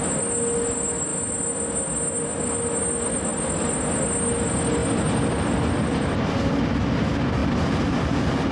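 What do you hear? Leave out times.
Freight train hauled by an E 652 electric locomotive rolling slowly through a station.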